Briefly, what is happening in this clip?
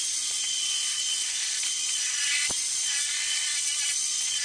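Corded electric drill running at full speed, turning a flexible shaft with a flap-wheel sander that sands the inside of a wooden bowl.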